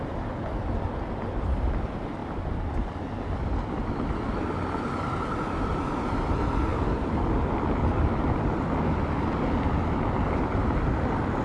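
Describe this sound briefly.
City street traffic with vehicles driving past.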